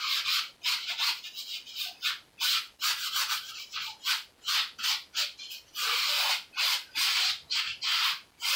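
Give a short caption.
A paintbrush brushing acrylic paint across a stretched canvas in quick back-and-forth strokes.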